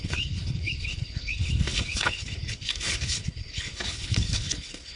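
Paper user manual being handled and its pages turned, with crisp rustles and crackles and a sharp snap about two seconds in. A bird chirps a quick run of short notes during the first two seconds.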